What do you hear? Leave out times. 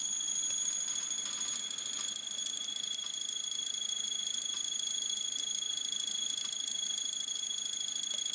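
Yaskawa SGMG-13ASA AC servo motor running under test, giving a steady high-pitched whine with several overtones over a lower hum.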